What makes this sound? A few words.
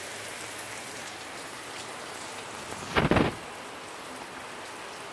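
rain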